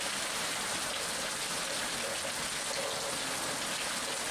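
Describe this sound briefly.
Rain falling steadily on a paved street and concrete ground.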